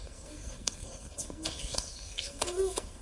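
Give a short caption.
Lips popping and smacking to imitate fizzy, bubbly fish kisses.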